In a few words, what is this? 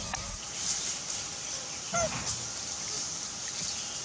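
animal call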